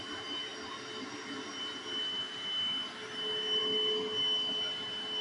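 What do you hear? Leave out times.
Bissell SpotClean portable carpet cleaner's suction motor running with a steady high-pitched whine, its level wavering as the hand tool is worked over the carpet.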